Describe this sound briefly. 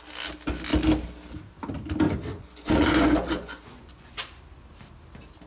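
Metal clunks and scraping as a power brake booster with its master cylinder is handled and set against a sheet-metal firewall plate. There are a few separate knocks.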